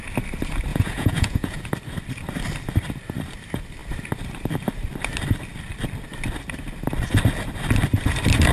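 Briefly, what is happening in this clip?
Mountain bike rolling over a dirt trail, rattling and knocking irregularly as it rides over bumps and roots, with a few sharper clacks.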